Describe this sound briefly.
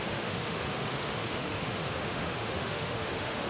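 Ocean surf breaking and churning, a loud, steady rush of water noise with no separate wave crashes standing out.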